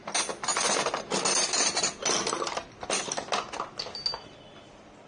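Loose chrome-steel combination wrenches clinking and rattling against each other in a plastic tool case as they are handled: a quick run of sharp metallic clinks from about half a second in, dying away about four and a half seconds in.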